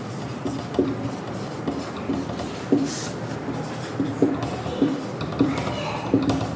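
Marker pen writing on a whiteboard: faint short strokes, one or two a second, as words are written out.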